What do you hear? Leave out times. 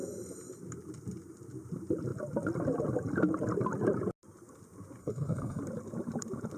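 Scuba diver's breathing heard through an underwater camera.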